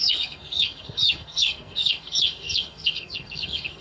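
Young chicks peeping in a brooder: a steady run of short, high calls, each falling in pitch, about three a second.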